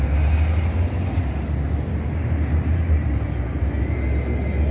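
Steady low rumble of city street traffic with an even background hiss.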